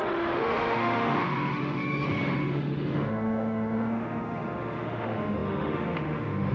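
Heavy truck engine running hard with tyres squealing: a runaway rig with no brakes, its air-brake line ripped out. The engine note shifts in pitch a few times, with a squeal about two seconds in.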